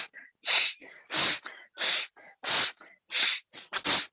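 A man's rapid, forceful exhalations through the nose, about eight short sharp puffs at an even pace of roughly one and a half a second: exhale-only bhastrika breathing, done to clear the nasal passages.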